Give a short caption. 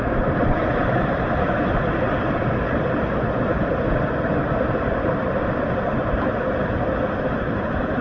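Steady loud rushing noise of an automatic car wash's equipment running in the open wash bay.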